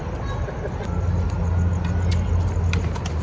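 Low rumble of road traffic that swells through the middle, with a few faint sharp taps.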